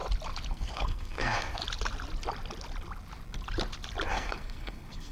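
Water splashing and sloshing beside a kayak as a hooked bass is fought to the boat, with scattered sharp clicks and knocks.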